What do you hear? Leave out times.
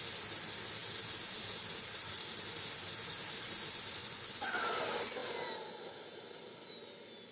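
Small turbine engine of an RC model jet running at a steady high whine.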